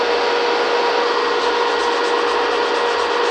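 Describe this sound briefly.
Short scratchy strokes of a file on cured gel nails.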